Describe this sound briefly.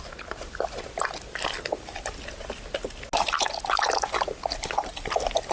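Golden retriever eating wet food from a stainless steel bowl: steady chewing, smacking and licking, with many small clicks of tongue and teeth against the metal.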